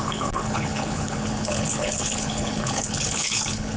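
Water poured into a pan of salsa, splashing in twice: briefly a little before two seconds in, then more strongly around three seconds in.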